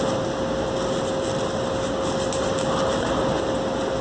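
A faint, steady hum, one constant tone over low room noise, with a single light click about two and a half seconds in.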